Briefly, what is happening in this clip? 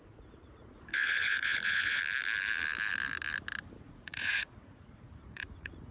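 Fishing reel drag buzzing as a hooked red drum pulls line off.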